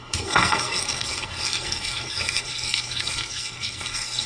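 Metal spoon stirring half-and-half in a small stainless steel saucepan, a steady scraping swish, with one sharp knock about half a second in.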